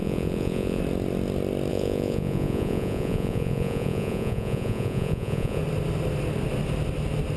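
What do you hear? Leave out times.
Sport motorcycle engine heard from the rider's seat while riding, with wind rushing on the microphone.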